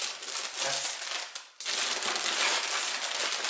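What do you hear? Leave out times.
Clear plastic bags of LEGO pieces crinkling and rustling as they are handled, lifted out of a cardboard box and piled on a table. The rustling breaks off briefly a few times.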